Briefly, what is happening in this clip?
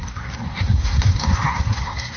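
Italian greyhounds and a black-and-white long-haired dog play-fighting on gravel: paws scuffling on the stones.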